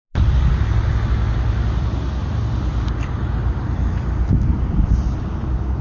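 Wind buffeting a phone's microphone: a steady, uneven low rumble, with a few faint clicks.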